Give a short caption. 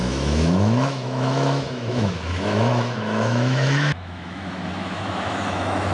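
Škoda Fabia rally car driven hard on a stage, its engine note rising and falling through gear changes as it approaches and passes.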